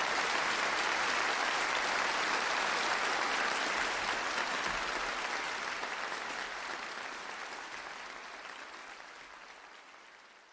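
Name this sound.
applause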